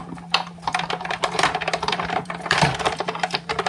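Sizzix Big Shot manual die-cutting machine being hand-cranked, the plate sandwich with a die rolling through its rollers with a run of irregular small clicks, one louder click near the end.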